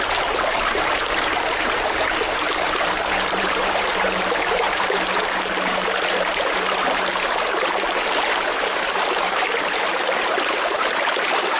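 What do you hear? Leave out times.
Steady rushing sound of flowing water, like a stream, unchanging in level.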